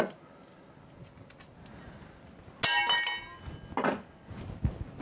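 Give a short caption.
Metal parts being handled and set down.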